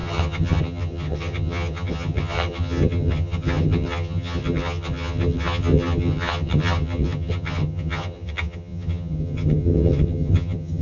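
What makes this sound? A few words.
footsteps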